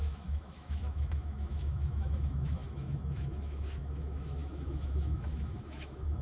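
Wind buffeting the microphone: a gusting low rumble, with a few faint clicks above it.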